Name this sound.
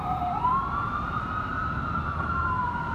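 fire engine siren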